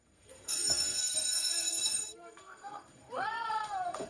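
An electric school bell rings loudly for about a second and a half, starting just under a second in, over the chatter of children in a classroom. Near the end a voice calls out.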